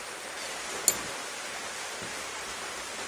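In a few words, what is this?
background hiss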